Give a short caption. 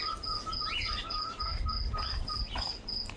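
An insect trilling steadily at a high pitch in a fast, even pulse, with scattered short bird chirps.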